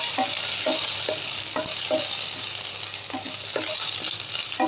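Minced leek sizzling in a little hot oil while it is fried until fragrant. A wooden spatula scrapes and stirs it around a nonstick pan about twice a second.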